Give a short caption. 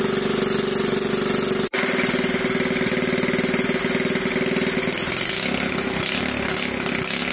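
Predator 212cc single-cylinder engine with its governor removed, pull-started.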